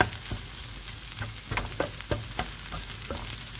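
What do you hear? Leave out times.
Fried rice with zucchini sizzling in a frying pan while a utensil stirs it, knocking and scraping against the pan about a dozen times at an uneven pace.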